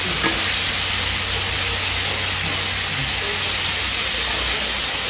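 Beef and offal sizzling steadily on a flat iron griddle as a metal spatula turns the meat and mixes in raw cabbage. There is a short click about half a second in.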